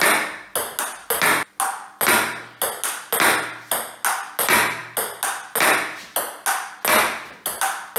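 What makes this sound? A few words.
table tennis ball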